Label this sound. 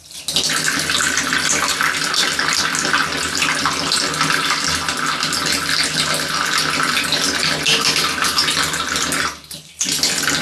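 water tap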